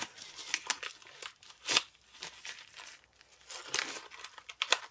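Blue disposable gloves being peeled off the hands: irregular crinkling and sharp snaps of the thin rubber, easing off briefly midway and picking up again.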